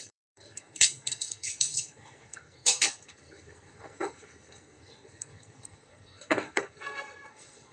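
Metal tongs clinking and knocking against a frying pan while pieces of tuna are turned in it: scattered sharp clinks in small clusters, one near the end followed by a short ringing.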